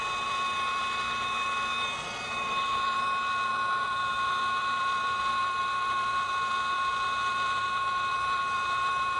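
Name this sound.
gas flow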